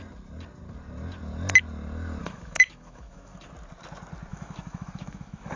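A small motorcycle's engine running, with two sharp clicks about one and a half and two and a half seconds in. In the second half it settles into an even putter that quickens slightly toward the end.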